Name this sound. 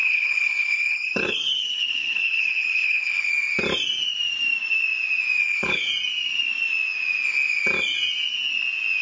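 firework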